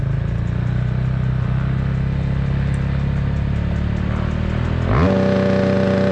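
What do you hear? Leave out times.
Off-road motorcycle engine running at low revs.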